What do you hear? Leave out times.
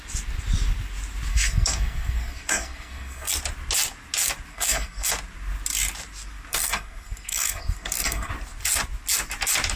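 A hand socket ratchet clicking in quick runs as it turns the nuts on a car's strut tower brace, with pauses between strokes.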